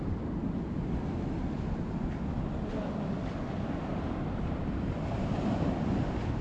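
Strong Pacific surf breaking on a rocky shore, a steady wash of waves that swells a little about five and a half seconds in, with wind buffeting the microphone.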